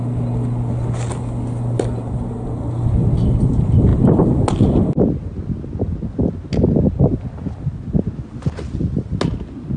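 A baseball pitch smacking into a catcher's leather mitt: one sharp pop about one and a half seconds in, over a low steady hum. After that comes a gusty low rumble with a few lighter clicks.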